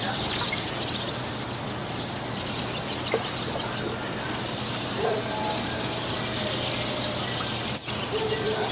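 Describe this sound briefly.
Morning birdsong: a steady chorus of distant birds.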